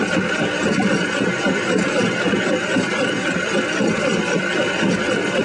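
Compound planetary pendulum inertial drive running, its rotating mechanism giving a steady mechanical running noise with a constant irregular rattle.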